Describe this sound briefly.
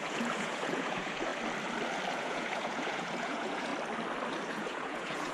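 Small river flowing: a steady rush of running water.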